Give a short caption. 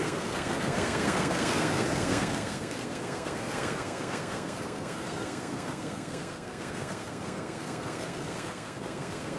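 Ocean surf: waves breaking and washing up a beach.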